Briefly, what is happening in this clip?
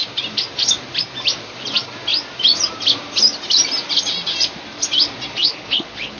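Small aviary birds, finches and canaries, chirping busily: many short, high calls tumbling one after another without a break.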